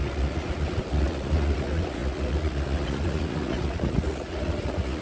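Motor launch's engine running steadily under way, a low drone, with wind buffeting the microphone.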